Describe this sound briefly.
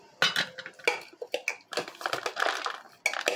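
A fork scraping and tapping against the inside of a plastic food processor bowl, knocking chopped vegetables out into a plastic container: a quick, irregular run of clicks and short scrapes.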